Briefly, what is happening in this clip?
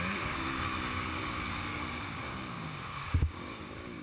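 A Yamaha YZ250F's four-stroke single-cylinder motocross engine, heard from the rider's helmet, revving up and down through the gears as it accelerates and backs off around a dirt track. A steady rush of noise and sharp low thumps run under it as the bike hits bumps.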